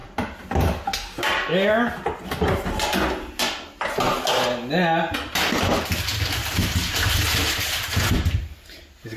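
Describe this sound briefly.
Hands working plastic plumbing parts.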